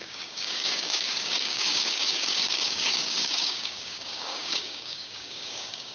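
Dry, dead red maple leaves falling in a shower, a dense patter of light ticks and rustles as they hit each other and the ground, thickest about half a second in and thinning out toward the end.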